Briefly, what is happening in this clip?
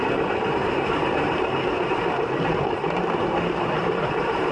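Gauge 1 live-steam model train running along its track, heard from on board: a steady, fast mechanical clatter and rush of wheels on rails and the running gear.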